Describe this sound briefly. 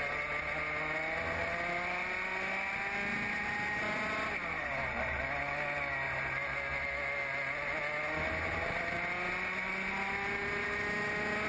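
Racing go-kart engine at full race pace, recorded onboard, its pitch dropping as the driver lifts off for corners and climbing again on acceleration, several times over.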